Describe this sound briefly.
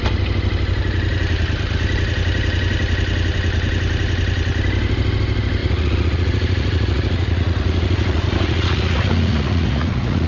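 Adventure motorcycle engine running under way.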